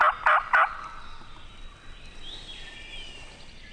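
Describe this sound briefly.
Turkey calling: two loud runs of rapid, evenly spaced notes.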